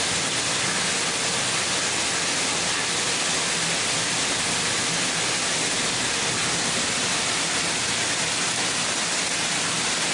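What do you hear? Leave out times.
Torrential rain pouring down in a steady, even hiss.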